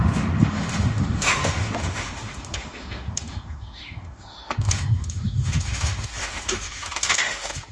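Hand pruning shears snipping through dry grapevine canes, a few sharp cuts spread over the seconds, with the rustle and clatter of cut canes being pulled from the vine and dropped on a pile.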